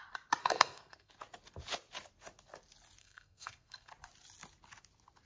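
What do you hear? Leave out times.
Soft clay and sticky slime being handled by hand: a run of small crackles and sticky tearing clicks as clay is pulled from a plastic mold and pressed into a tray of slime.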